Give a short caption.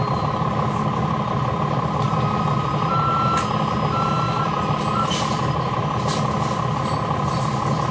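Cummins ISL9 diesel engine of a 2011 NABI 416.15 (40-SFW) transit bus running steadily, heard from on board with its engine cooling fans on. A steady high whine sits over the low engine drone, and a few short clicks and rattles come through.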